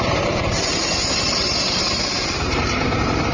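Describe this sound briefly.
Engine-driven homemade circular saw bench running steadily while its large blade rips mahogany planks; a higher whine comes and goes several times as each board is fed through the blade.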